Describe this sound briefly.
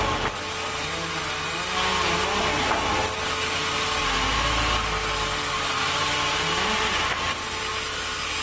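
Large vertical band saw running and ripping wooden slabs: a steady whine over the noise of the blade cutting through timber, with occasional knocks as boards are handled.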